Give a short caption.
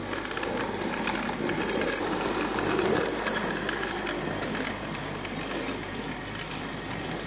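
Hornby OO gauge Princess Royal Class model steam locomotive running on DC power, its motor and gears making a steady mechanical whirr and its wheels rattling over the track.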